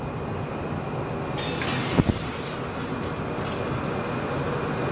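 A steady rushing background hum, with a single sharp knock about two seconds in as the lit wax fire starter is set down on the oven's stainless-steel deck.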